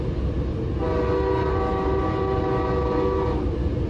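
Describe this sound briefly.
Locomotive horn sounding four blasts, the first three long and the last short, over the steady rumble of a Metrolink train running, heard from inside a passenger car.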